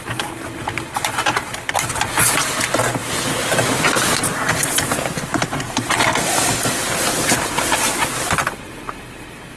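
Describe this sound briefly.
Plastic dashboard trim being pried out of a 2020 Toyota Corolla by hand: retaining clips unsnapping in a string of sharp clicks and snaps over plastic rubbing and scraping as the center bezel and climate control panel come free.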